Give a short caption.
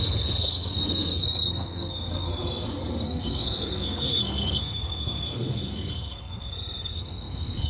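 FrontRunner commuter train rolling around a curve.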